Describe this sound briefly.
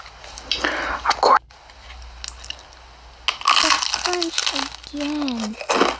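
Close-miked ASMR eating sounds: crunchy bites and chewing in many short bursts, with some soft voice sounds among them.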